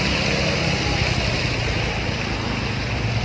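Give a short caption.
Steady rush of floodwater flowing over a road, with a low engine hum underneath.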